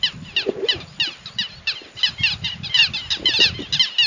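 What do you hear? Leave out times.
A flock of birds calling together: a dense chatter of rapid, short high calls.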